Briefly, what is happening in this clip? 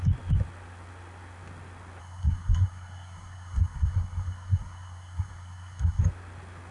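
Computer keyboard being typed on, each keystroke a dull thud.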